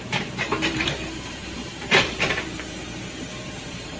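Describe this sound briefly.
Komatsu PC70 hydraulic excavator's diesel engine running steadily as it digs a trench. Several short, sharp bursts of noise come from the bucket and arm working the soil.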